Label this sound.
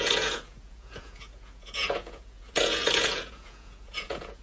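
pet bowl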